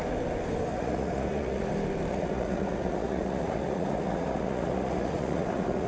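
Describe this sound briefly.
Polaris snowmobile engine running steadily at trail cruising speed.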